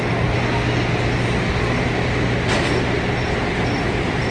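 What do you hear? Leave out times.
Steady low machinery hum from docked ships at a berth, one constant low drone over a wash of noise.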